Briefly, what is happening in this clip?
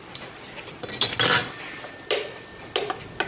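A utensil clicking and tapping against a plastic sour cream tub as sour cream is scooped out: a string of sharp, unevenly spaced clicks.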